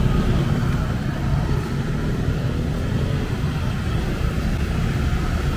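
Street traffic ambience: a steady low rumble of motor vehicles running nearby.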